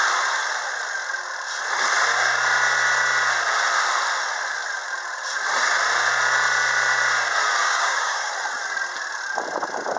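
Skoda Octavia's 1.6-litre MPI four-cylinder petrol engine (CWVA) being revved up from idle and let fall back, twice, after a first rev winding down at the start. Near the end, rustling and knocking handling noise as the camera is moved.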